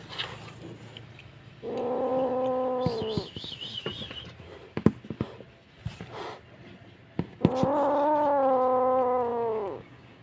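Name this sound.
kitten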